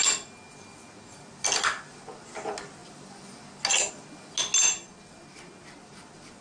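Steel tools and parts clinking on an ER collet nut and the milling-machine table as the collet is loosened and the milled bar taken out: a handful of separate metallic clinks and knocks a second or two apart, two close together a little past the middle being the loudest.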